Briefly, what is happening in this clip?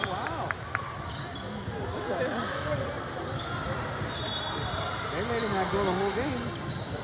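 Basketballs bouncing on a hardwood gym floor during a game, with the voices of players and spectators in the gym.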